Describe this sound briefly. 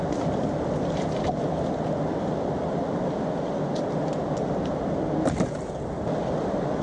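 Steady rush of a fast-flowing mountain river, with dry wood cracking, snapping and knocking as dead branches are broken off and handled.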